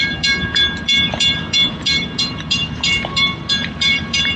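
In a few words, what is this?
metal clinking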